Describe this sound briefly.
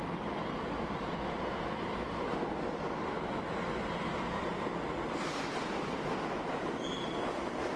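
New York City subway R train pulling out of the station.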